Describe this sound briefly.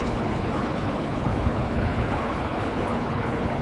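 Steady city street traffic noise.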